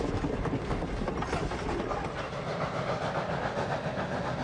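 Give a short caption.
Norfolk and Western 475, a 4-8-0 steam locomotive, blowing its whistle in the grade-crossing signal of two long blasts, one short and one long.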